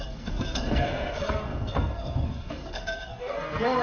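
Sheep bleating, with a wavering bleat near the end, among a few short knocks and rattles from the pens.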